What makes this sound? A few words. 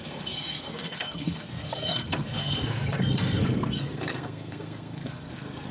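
reversing alarm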